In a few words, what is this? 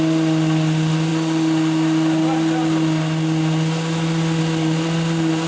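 orbital sander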